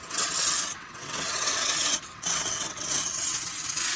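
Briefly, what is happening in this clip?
Flat steel scraper cutting the inside of a wooden bowl spinning on a wood lathe: a loud, steady hissing scrape as shavings come off.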